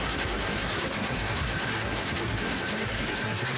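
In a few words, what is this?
machine gun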